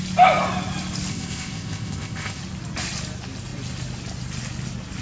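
A short high call about half a second in, over a steady low hum, with a few faint clicks.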